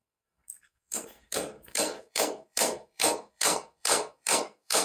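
Hammer driving a nail into a wall. A light tap about half a second in is followed by a steady run of about a dozen blows, a little over two a second, with the first few softer than the rest.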